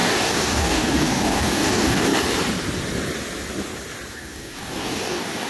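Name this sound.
ocean waves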